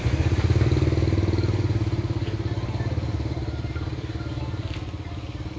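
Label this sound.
vehicle engine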